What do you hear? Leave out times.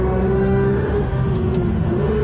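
Porsche 992 GT3 RS's naturally aspirated 4.0-litre flat-six, heard from inside the cabin while driven hard on a circuit. Its note climbs steadily between about six sudden jumps in pitch at quick PDK gear changes.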